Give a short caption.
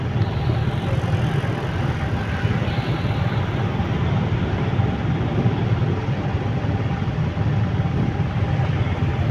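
Road traffic standing in a jam: motorcycle and car engines idling steadily close by.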